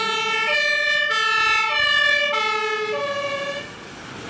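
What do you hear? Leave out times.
German two-tone emergency vehicle sirens (Martinshorn), more than one sounding at once, each stepping back and forth between two pitches.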